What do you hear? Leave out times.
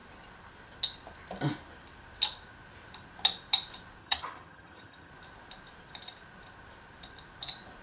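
Scattered sharp metallic clicks and clinks of ceiling fan hardware being handled while the canopy is fitted.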